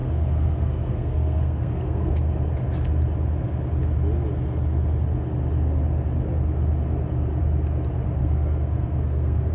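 Tour coach's engine and road noise heard inside the cabin while driving: a steady low rumble.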